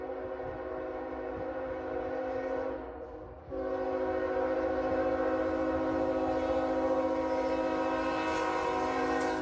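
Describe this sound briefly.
Norfolk Southern freight locomotive's multi-tone air horn sounding the grade-crossing signal, long, long, short, long, as the train approaches and passes.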